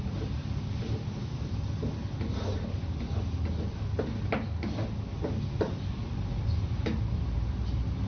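Chopped onions sizzling in hot oil in an aluminium wok, stirred with a wooden spatula that scrapes and knocks against the pan now and then.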